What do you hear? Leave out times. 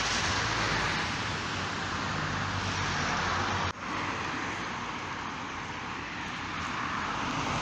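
Steady rushing noise of passing motor traffic, swelling and fading.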